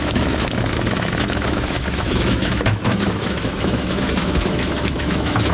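Bulky-item collection truck running, with rattling and clatter throughout and a steady hum that falls in pitch near the end.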